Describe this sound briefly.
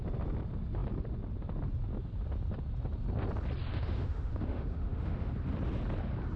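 Wind rushing and buffeting over the microphone of a camera on a moving BMW R 1250 GS motorcycle. It makes a steady heavy rumble with frequent short, sharper gusts.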